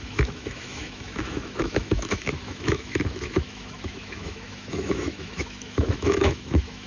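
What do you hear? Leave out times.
A postal box of koi fry being opened by hand.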